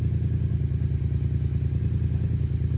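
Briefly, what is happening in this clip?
Yamaha XSR700's 689 cc parallel-twin engine idling steadily through an aftermarket Blackwidow exhaust.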